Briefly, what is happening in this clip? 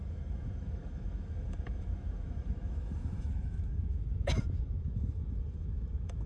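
Steady low rumble of a moving car.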